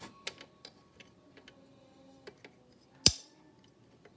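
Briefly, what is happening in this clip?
Scattered clicks and knocks from hands working the controls and tone arm of a vintage RCA Victor portable tube record player.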